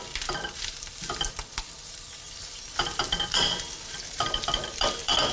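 Arugula being tossed with tongs in a small skillet of hot olive oil: a faint sizzle under repeated clicks and scrapes of the tongs against the pan, the sharpest about three and a half seconds in and again near the end.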